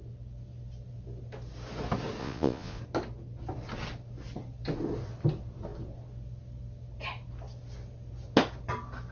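Wooden bifold closet doors being folded shut by hand: scattered knocks, clicks and rustles of the panels and hinges, over a steady low hum. One sharp click near the end.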